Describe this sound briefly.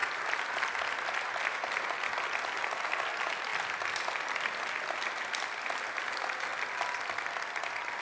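Congregation applauding steadily.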